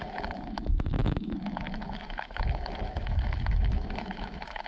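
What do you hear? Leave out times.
Muffled underwater water noise picked up by a camera below the surface: a low rumbling and sloshing that swells now and then.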